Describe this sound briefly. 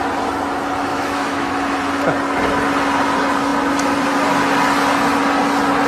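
Engine of a heavy tracked forestry machine running steadily while the machine works up a steep slope, holding one constant pitch throughout.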